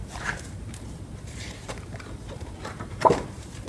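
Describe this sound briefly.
Mostly near-silent room tone with a few faint taps of cards being handled.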